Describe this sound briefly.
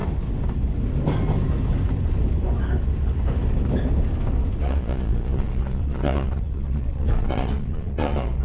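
Shinano Railway local train running on the rails, heard from inside the passenger car: a steady low rumble with repeated clicks of the wheels over rail joints. In the first moment a level-crossing warning bell fades as the train passes the crossing.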